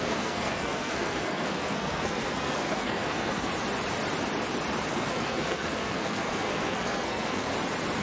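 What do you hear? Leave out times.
Small waterfall plunging into a rocky pool: a steady, unbroken rush of falling and churning water.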